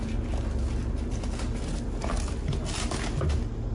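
Plastic cling wrap crinkling as hands fold it over a mound of dough: a low hum at first, then a cluster of short, sharp crackles about two seconds in.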